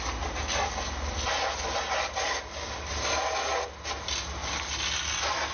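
A pickup truck burning: the fire's steady roaring hiss with a low rumble, broken by irregular crackles and pops.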